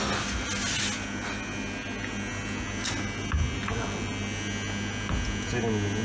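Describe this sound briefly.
Steady electrical mains hum, with a few light knocks and taps as a coated magnesium plate is lifted and slid about on the bed of a plate exposure unit.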